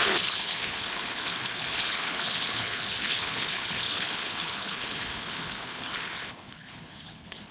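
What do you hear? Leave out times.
Soaked chana dal dropped into hot oil for deep-frying.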